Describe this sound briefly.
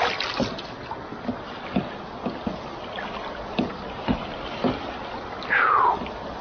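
Kayak paddling across moving current: a run of sharp paddle knocks and splashes at uneven intervals, with running water underneath.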